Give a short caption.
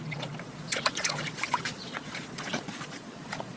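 A dog splashing its paws and muzzle in a shallow muddy puddle: irregular small wet splashes and slaps.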